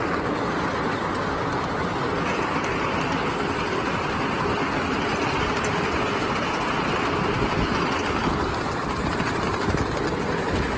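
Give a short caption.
Ride-on miniature railway train running steadily along the track, heard from aboard, with the continuous rumble and clatter of its wheels on the rails.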